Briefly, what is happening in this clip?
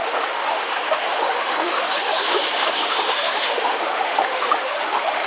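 Steady bubbling and trickling of aquarium water, aerated by air stones and submersible pumps.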